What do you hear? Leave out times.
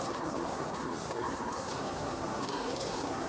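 Garden hose running, its jet of water spattering and splashing on the grass over a steady rushing hiss.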